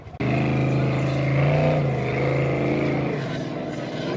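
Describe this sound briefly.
Formula Offroad competition car's engine working hard up a steep climb. It revs in several long surges, the pitch sweeping up and down, with brief drops in between.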